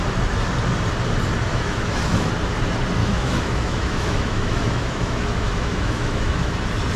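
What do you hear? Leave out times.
Steady rumbling mechanical background noise with scattered faint clicks and knocks.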